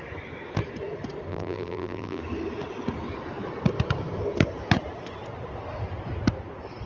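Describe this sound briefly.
Footsteps on dry, cracked mud and brittle flood debris, with irregular sharp snaps and clicks over a faint steady outdoor background.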